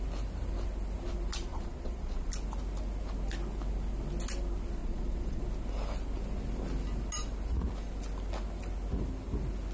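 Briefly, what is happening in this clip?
Close-up crunching and chewing of crisp raw salad greens and vegetables, with scattered short sharp crunches and clicks over a faint low hum.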